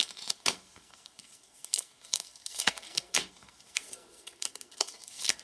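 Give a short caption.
Clear plastic wrapping on a pack of baseball cards being torn and crinkled by hand: irregular sharp crackles and short rips.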